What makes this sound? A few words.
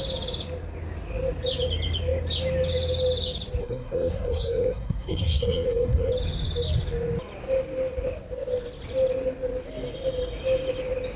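birds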